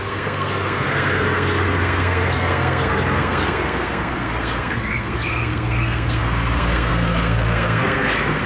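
Low rumble of passing road traffic that swells and fades twice, with a small bird repeating short, high, downward-sliding call notes about once a second.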